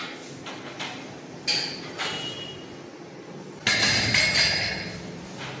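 Metal dumbbells and weights clanking: a few sharp knocks, then a loud, ringing metal clatter about three and a half seconds in.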